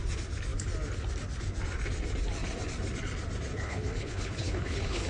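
Spinning reel being cranked steadily during a retrieve: a soft, even rubbing and scratching from the reel and the sleeve moving close to the microphone, over a low rumble.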